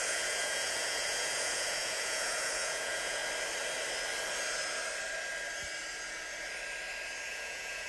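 Handheld embossing heat tool running: a steady blowing rush with a thin motor whine, drying water-wet ink on paper. It eases slightly in the second half.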